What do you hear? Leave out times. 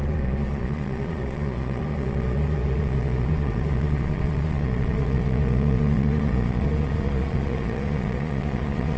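Mercedes-Benz O 405 city bus with its six-cylinder diesel engine and ZF automatic gearbox idling.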